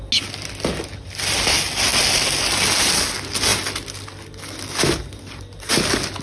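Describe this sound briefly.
A knife sawing through crusty loaves of bread on a plastic cutting board, in bouts of quick back-and-forth strokes with short pauses between loaves.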